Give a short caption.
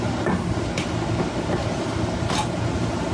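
Kitchenware clinking: a few sharp, separate clinks.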